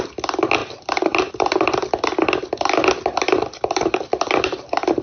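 Metal spoon stirring a wet jerk marinade in a small glass bowl, clinking and scraping against the glass in quick, uneven strokes, several clicks a second.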